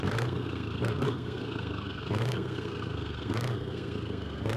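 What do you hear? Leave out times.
Scania R580's 16-litre V8 idling through a straight open-pipe side exhaust: a loud, uneven, pulsing run.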